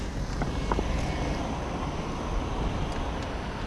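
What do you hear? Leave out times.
Steady wind rumble on the GoPro's microphone while cycling, mixed with road traffic and cars going by.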